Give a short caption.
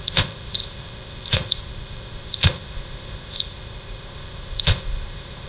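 Computer mouse button clicking.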